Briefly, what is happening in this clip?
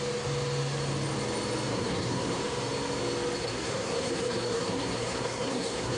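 Upright bagless vacuum cleaner running steadily on carpet: a continuous whooshing roar with a steady whine on top and a low hum that shifts in pitch now and then.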